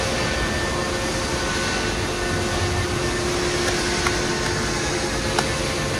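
Steady machinery hum with a faint held whine over it, and two light clicks near the end.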